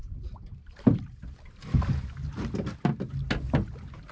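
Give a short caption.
Irregular knocks, clicks and rattles of gear being handled aboard a small fishing boat.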